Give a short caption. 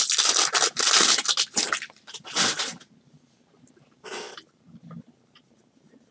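Foil wrapper of a baseball card pack being torn open and crinkled: a sharp knock first.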